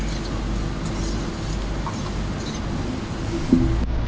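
Flat metal spatula stirring and scraping potato sabzi around a metal kadhai, with faint scratchy scraping over a low, steady background hum.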